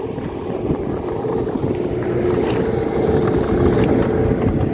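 Engine of a passing motorboat (a motorized bangka) running with a steady drone, growing gradually louder as it comes closer through the fishing spot.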